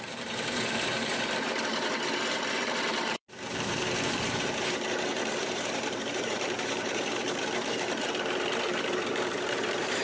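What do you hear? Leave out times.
Delta benchtop drill press switched on.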